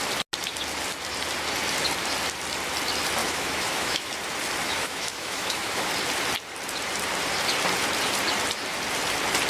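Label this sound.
rain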